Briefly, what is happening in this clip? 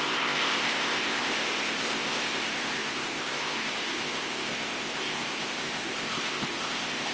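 Moderate Baltic Sea waves breaking on a sandy beach.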